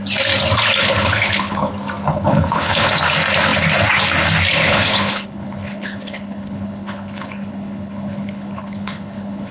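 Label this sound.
water tap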